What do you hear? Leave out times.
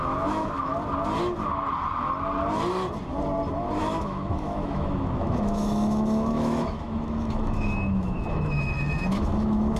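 Nissan Skyline GT-R R32 N1's single-turbo RB26DETT straight-six heard from inside the cabin, driven hard on track. Its pitch repeatedly climbs and drops with full throttle, gear changes and lifts, and the tyres squeal as the car slides.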